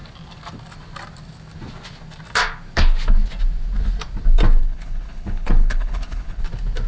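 Knocks, scrapes and thumps from an LED light bar's housing being handled on a workbench, quiet at first and then louder with a low rumble from about three seconds in.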